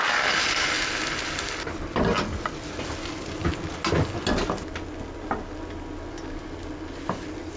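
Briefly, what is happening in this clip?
Beaten egg sizzling in a hot rectangular tamagoyaki pan over a gas flame, with wooden chopsticks clicking against the pan as the omelette is worked and rolled.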